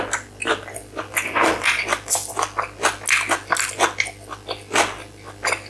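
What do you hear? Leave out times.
Close-miked eating of chicken curry on the bone and cucumber slices: chewing and biting, with many short crunches and wet clicks.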